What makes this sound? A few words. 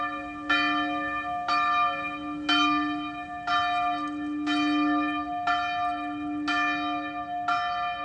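church bell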